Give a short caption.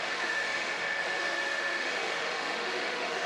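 Military jet engines running at taxi idle: a steady rushing noise with high, unchanging whistling tones.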